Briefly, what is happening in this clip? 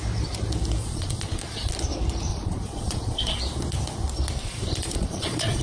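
Small twig-and-stick fire in a metal fire bowl crackling, with irregular sharp snaps and pops as the fine wood catches.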